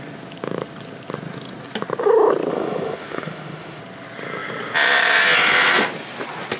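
Calico cat purring close to the microphone, with a short, bending call about two seconds in. About five seconds in, a loud rustling noise lasts about a second.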